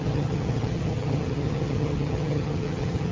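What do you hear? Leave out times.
2010 Ford Explorer's 4.0-litre V6 idling steadily, heard right at the open tailpipe with the extraction hose held off.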